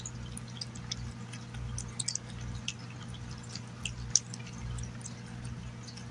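Cat eating wet food (turkey cuts in gravy) from a glass plate: faint, irregular wet smacking and chewing clicks, a few of them sharper about two to four seconds in.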